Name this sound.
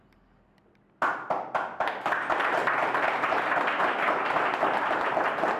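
applause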